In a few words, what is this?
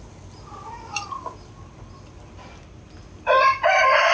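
rooster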